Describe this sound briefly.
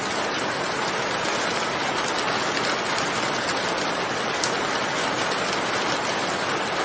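Steady rain falling.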